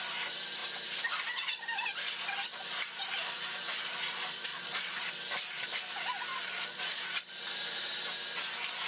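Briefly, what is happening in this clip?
Miele Complete C3 canister vacuum running, a steady loud rush of suction over a motor hum, as its floor head is pushed back and forth over a rug picking up sprinkled carpet powder, with the head rubbing on each stroke.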